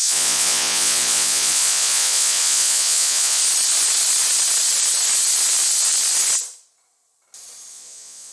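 Stovetop pressure cooker's first whistle: the weighted valve lifts and steam rushes out in a loud, steady hiss for about six seconds, starting about half a second in and stopping abruptly. It signals that the cooker has come up to full pressure.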